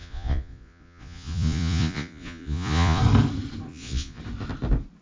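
Handling noise from a laptop being slid and turned around on a wooden table: rubbing scrapes with low thuds, two longer stretches in the middle, and a few sharp knocks, the last one near the end.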